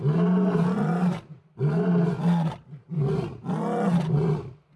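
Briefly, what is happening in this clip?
Lions roaring in a territorial bout, a call that answers a neighbouring pride and claims territory. A few low moans build into long full roars, with more than one voice overlapping.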